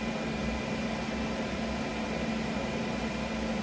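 A machine running steadily, a constant hum with a low drone and a faint high whine.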